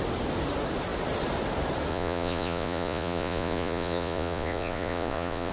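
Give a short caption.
Steady wind blowing over an open field of green barley, with short, faint bird chirps now and then.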